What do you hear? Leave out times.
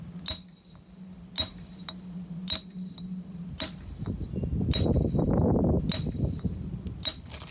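Hand hammer striking a steel chisel held on a granite slab.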